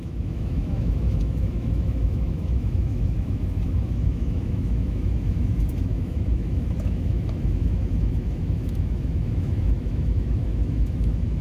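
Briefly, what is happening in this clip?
Steady low rumble inside the cabin of an Airbus A321 airliner descending on approach: engine and airflow noise heard through the fuselage.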